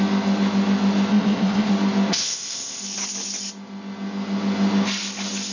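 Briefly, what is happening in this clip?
Steady hum of running workshop machinery with the lathe chuck at rest.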